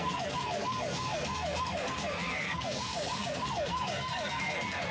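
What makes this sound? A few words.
police siren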